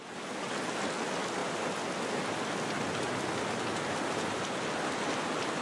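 Steady rainfall, fading in over the first half second.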